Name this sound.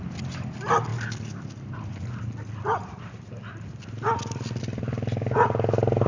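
vehicle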